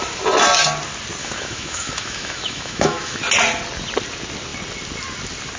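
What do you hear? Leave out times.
Several clanks of a steel lid and pot.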